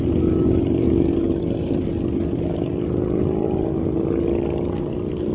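A group of touring motorcycles running ahead on the road, their engine drone held steady and slowly fading as they pull away, over a low rumble.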